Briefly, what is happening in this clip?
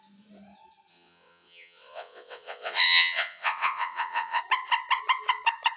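A caged rose-ringed parakeet (Indian ringneck) calling: several bursts of rapid repeated harsh squawking notes.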